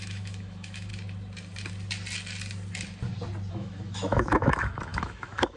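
Hands mixing dry breadcrumb and seed ground bait in a plastic tub: a grainy rustling and crunching of crumbs. From about four seconds in, louder irregular knocks and rustles follow. A steady low hum runs underneath.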